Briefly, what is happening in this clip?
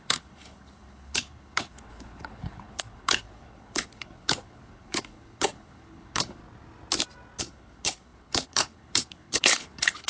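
Slime being poked, pressed and squeezed by hand, letting off sharp popping clicks as trapped air pockets burst.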